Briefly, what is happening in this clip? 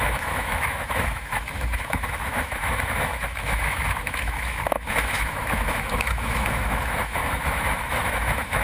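Breaking surf and whitewater rushing around a surfing kayak, with spray splashing over the bow and wind buffeting the microphone as a low rumble. Loud and continuous throughout.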